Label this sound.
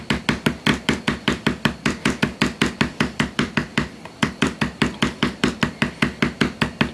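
leather stamping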